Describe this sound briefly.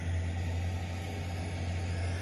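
Heavy diesel engines of dump trucks idling, a steady low drone that holds without change.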